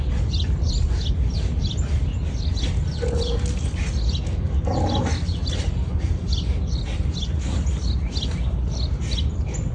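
American Bully dogs playing rough on dry grass: paws scuffling and thudding in quick, irregular steps, with a few short pitched sounds from the dogs.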